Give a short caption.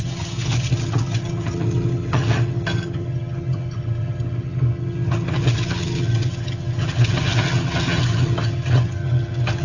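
Tigercat 855C harvester's engine drones steadily, heard from inside the cab, with a higher whine rising and falling above it. Frequent cracking and crunching of wood and branches come from the LogMax 7000 head as it grips and processes hardwood stems.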